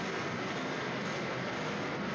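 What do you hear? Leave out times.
Lo-fi goregrind recording: a loud, dense, unbroken wall of distorted noise with no pauses.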